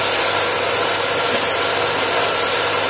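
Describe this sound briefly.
Gravity-feed paint spray gun hissing steadily as it sprays car paint.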